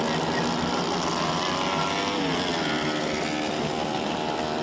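Several 110cc racing kart engines running hard on the track, their pitches rising and falling as they accelerate and lift, with one climbing clearly about two seconds in.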